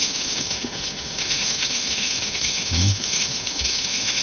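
Tap water running steadily into a kitchen sink as an air fryer's grill rack is rinsed clean under it.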